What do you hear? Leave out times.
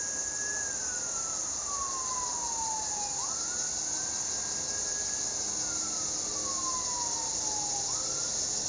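A distant siren wailing.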